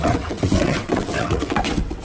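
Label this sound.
dog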